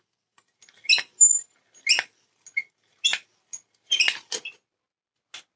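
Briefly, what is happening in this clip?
Hand-turned auger bit boring into a wooden block: irregular clusters of short crackles and squeaks as the bit cuts and lifts wood chips.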